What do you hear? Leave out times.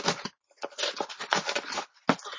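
Scissors cutting open a cardboard shipping box, with scraping, tearing and rustling of cardboard and paper in irregular spurts with short pauses.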